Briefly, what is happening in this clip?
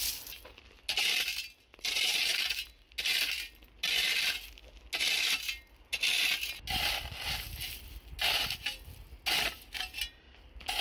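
Metal spade scraping over gritty, gravelly ground strewn with dry grass.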